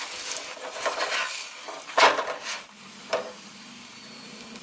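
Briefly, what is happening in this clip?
Paratha sizzling as it fries in oil in a non-stick pan.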